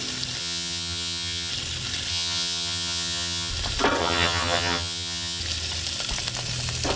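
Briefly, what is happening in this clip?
Tailor fillets frying in chilli garlic butter in a frying pan, a steady sizzle.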